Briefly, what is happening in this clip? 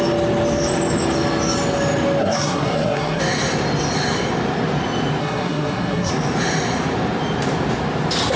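Onboard running sound of a Keikyu 600 series car with Mitsubishi GTO-VVVF traction inverters braking into a station. The inverter's tones fall slowly in pitch over rail and wheel noise as the train slows.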